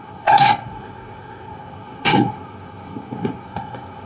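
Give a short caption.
Metal serving spoon clanking against the cooking pan and serving dish while the qeema is dished out.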